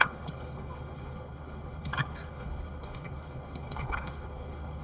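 Scattered clicks of a computer mouse and keyboard: a dozen or so short, sharp clicks in small clusters, over a faint steady hum.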